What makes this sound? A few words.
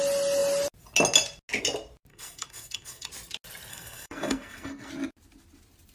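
vacuum cleaner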